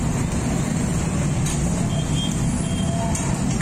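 A steady, loud low mechanical rumble like a motor running, with a couple of faint clicks.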